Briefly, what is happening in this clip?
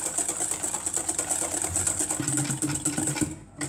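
Wire whisk beating egg yolks and sugar by hand in a stainless steel bowl: a fast, steady clatter of the wires against the metal.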